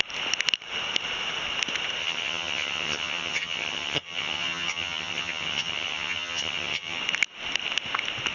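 Heavy downpour of rain close on the microphone: a steady hiss peppered with sharp ticks of drops striking it.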